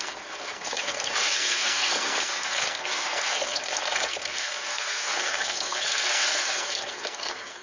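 Engine oil pouring from the 2006 Dodge Dakota's oil pan drain hole, splattering off the belly bar crossmember and into a drain pan below. A steady splashing pour that grows louder about half a second in and eases off near the end.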